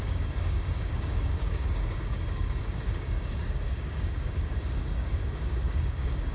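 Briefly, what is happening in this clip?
Freight train cars rolling steadily past: a continuous low rumble of wheels on rails.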